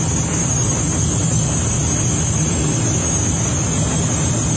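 Steady loud running noise inside the cab of a WAP-7HS electric locomotive travelling at about 180 km/h: a deep, even rumble from the wheels and running gear, with a thin high hiss over it.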